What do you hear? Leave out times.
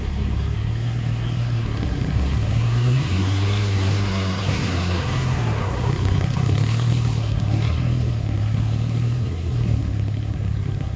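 Off-road 4x4 engine revving up and down repeatedly.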